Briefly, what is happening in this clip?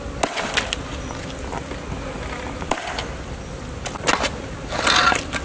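Meat cleaver chopping a small crocodile into pieces on a wooden chopping board.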